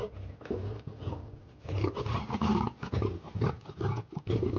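A lion and lioness snarling at each other in a run of short, harsh bursts, loudest from about two seconds in.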